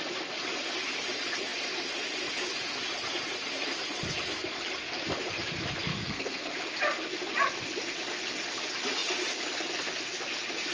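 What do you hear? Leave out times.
Steady rush of water pouring and splashing into a saltwater fish tank, the return flow of its sump pump circulation.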